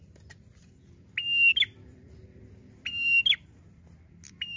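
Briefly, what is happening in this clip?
A tailorbird (red-headed 'prenjak') calling over and over.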